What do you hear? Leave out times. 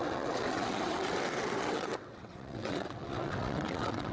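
Skateboard wheels rolling over rough asphalt, a steady gritty rumble.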